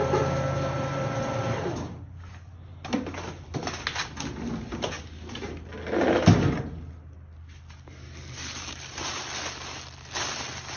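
KitchenAid trash compactor's motor running with a steady hum as it crushes a load of disposable diapers, stopping about one and a half seconds in. Then clicks and a loud clunk as the compactor drawer is pulled open, followed by rustling of the plastic bag and crushed diapers.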